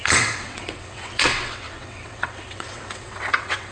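Two sharp clicks about a second apart, then a few faint ticks, as an MP5-type rifle is taken apart by hand, its pins out and its buttstock coming off the receiver.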